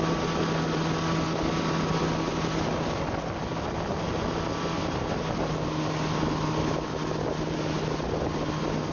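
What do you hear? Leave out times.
Motorboat engine running under way while towing a tube, over the rush of the wake and wind buffeting the microphone.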